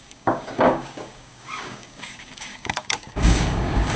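Handling knocks and clatter, two sharp ones near the start and a few light clicks later, then a steady low hum that starts about three and a half seconds in.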